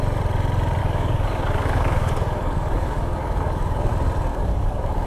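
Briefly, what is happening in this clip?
Motorcycle engine running steadily as the bike rides along an unpaved dirt road.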